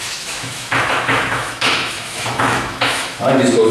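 Chalk writing on a blackboard: a run of short sharp scratching strokes and taps, several per second with brief gaps. Near the end a short voiced sound joins in.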